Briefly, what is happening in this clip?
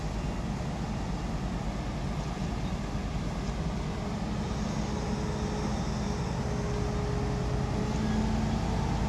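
Heavy diesel engine running steadily.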